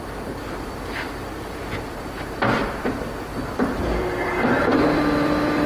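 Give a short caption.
Scattered knocks and clunks of a heavy rubber conveyor belt and its steel frame being handled and set into place.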